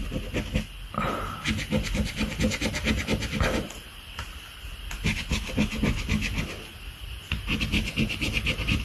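A coin scraping the scratch-off coating of a paper scratchcard in quick, faint, repeated strokes, with a couple of short pauses.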